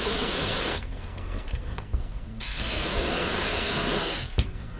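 Gravity-feed airbrush spraying black and moss green paint onto a crankbait: two bursts of steady air-and-paint hiss, about a second long at the start and about two seconds long in the middle, with a few faint handling clicks between them.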